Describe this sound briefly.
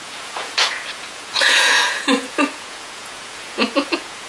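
A woman's quiet laughter: breathy exhaled laughs and short giggles, coming in separate bursts with pauses between.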